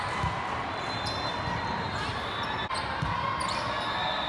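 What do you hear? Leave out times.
Indoor volleyball play on a hardwood court: scattered sharp smacks of the ball being hit and landing, over a constant echoing din of players' and spectators' voices in a big gym.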